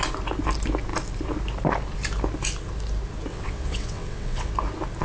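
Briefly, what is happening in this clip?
Close-miked chewing of rice and tilapia fish curry eaten by hand, with many short wet mouth clicks and the odd crunchy bite.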